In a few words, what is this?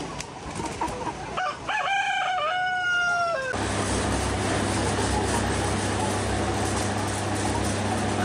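rooster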